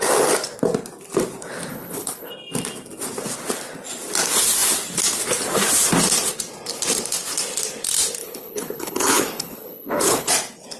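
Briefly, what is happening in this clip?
Utility knife slicing through the packing tape and cardboard of a shipping box, with the cardboard and tape tearing as the flaps are pulled open: irregular scraping and ripping strokes with short pauses between them.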